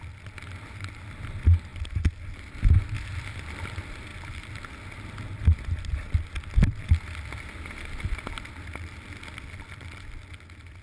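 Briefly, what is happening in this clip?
Snowboard riding through powder snow heard from a body-worn camera.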